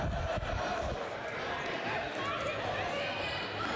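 A group of adults laughing, calling out and chattering over one another in a gymnasium, with running footsteps thudding on the floor in the first second.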